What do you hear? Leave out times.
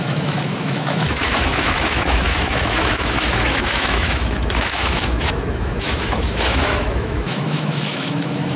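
Newspaper and plastic bags crinkling and rustling as they are handled, with many sharp taps and scrapes, over a steady low rumble.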